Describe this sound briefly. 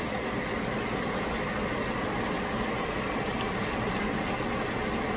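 Butter sauce with seasonings cooking in a pot on the stove: a steady bubbling hiss with faint crackles.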